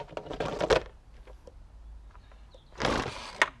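Recoil starter cord of a Partner hedge trimmer pulled twice by hand to test compression, each pull a short whirring rasp: once just after the start and again about three seconds in. The engine turns over against good compression without starting.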